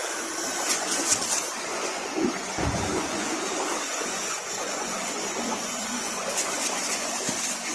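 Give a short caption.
Water splashing and churning as several people wade through a shallow, flowing stream.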